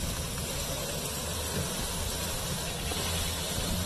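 Pickup truck engine running with a low steady hum as the truck tows a pile of cut brush across the field, under a steady hiss.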